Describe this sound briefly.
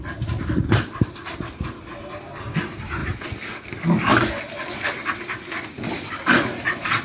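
Dogs panting and scuffling as they wrestle and mouth at each other in a rough play-fight.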